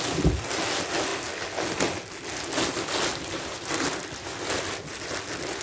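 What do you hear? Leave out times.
Clear plastic bag crinkling and rustling as hands handle it, with many small crackles.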